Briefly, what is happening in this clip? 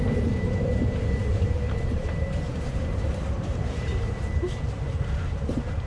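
Steady low rumble of a Bombardier CRJ1000 airliner's cabin.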